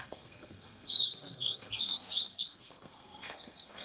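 A rapid run of high, bird-like chirps and warbles lasting about two seconds, starting about a second in, over a faint background.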